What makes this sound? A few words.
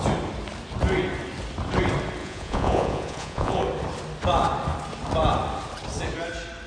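voice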